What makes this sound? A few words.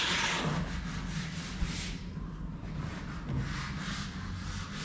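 sandpaper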